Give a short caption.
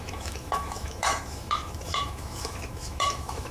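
Eating at the table: chopsticks and spoons clicking and scraping against bowls in scattered sharp clicks, with soup being slurped from a bowl. A steady low hum runs underneath.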